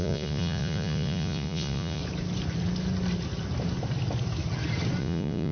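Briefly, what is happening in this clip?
Street traffic going by.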